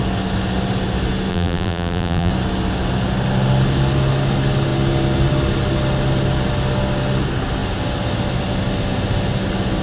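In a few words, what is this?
airplane engine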